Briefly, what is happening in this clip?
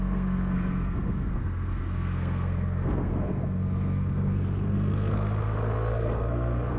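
Subaru WRX's turbocharged flat-four running through an ETS cat-back exhaust, heard close up at the rear bumper while driving: a steady low drone whose pitch rises and falls gently with engine speed.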